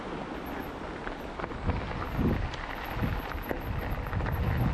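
Wind buffeting the microphone over the steady rolling noise of an e-mountain bike's tyres on a forest path. The low wind gusts grow stronger from about two seconds in.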